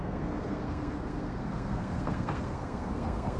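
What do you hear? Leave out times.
Street traffic on a city avenue: a steady rumble of cars driving past, mixed with wind noise on the microphone.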